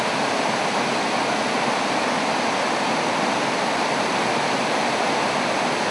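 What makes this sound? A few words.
waterfall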